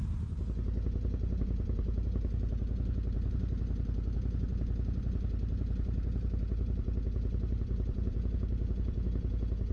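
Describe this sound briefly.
Can-Am Outlander XMR 1000 ATV's V-twin engine running hard on a high-speed run.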